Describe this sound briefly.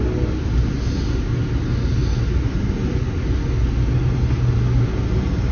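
Steady low rumble and hum inside an Amtrak passenger coach, from the train's running machinery.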